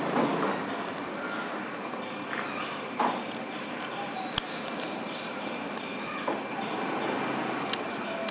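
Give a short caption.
Scissors cutting folded paper.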